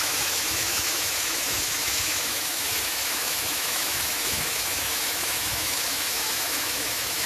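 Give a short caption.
Pool fountain spraying water that rains back down onto the shallow pool's surface: a steady, dense splashing and pattering of droplets on water.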